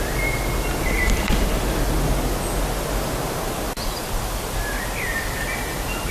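Woodland ambience with faint birdsong: short thin whistled notes near the start and again in the second half. A single sharp click sounds about one and a half seconds in.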